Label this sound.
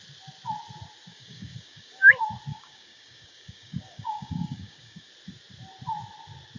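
animal call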